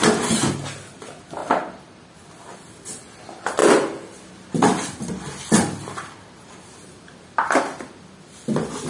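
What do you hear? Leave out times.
Paperback books being handled, slid and set down on a concrete floor: irregular thumps, scrapes and rustles.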